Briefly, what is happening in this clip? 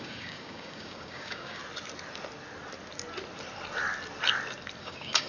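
Goat bleats over a quiet outdoor background.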